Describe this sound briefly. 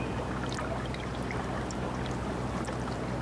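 Water lapping and trickling against shoreline rocks: a steady wash sprinkled with many small drips and splashes.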